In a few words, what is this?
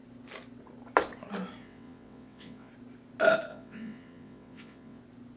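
burp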